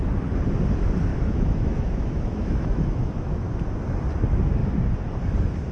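Wind buffeting the microphone over the steady rush of surf on the beach.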